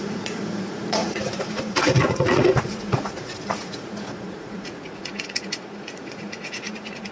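Handling noise from a metal industrial sewing-machine clutch motor being picked up and turned over on a cloth-covered table: a cluster of knocks and scrapes between one and a half and two and a half seconds in, then light clicks and ticks from the parts. A faint steady hum lies underneath.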